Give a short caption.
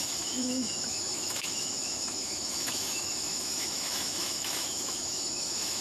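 Steady, high-pitched chorus of insects, with scattered short sharp clicks and snaps of plants being handled among the bushes.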